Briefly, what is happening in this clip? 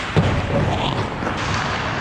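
Ice hockey play on an indoor rink: a steady scraping hiss of skates on the ice.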